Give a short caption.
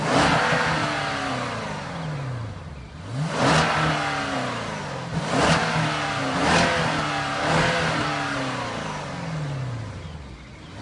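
2015 Hyundai Equus's 5.0-litre V8 heard at its exhaust tips.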